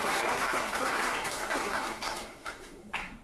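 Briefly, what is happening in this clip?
Audience applauding.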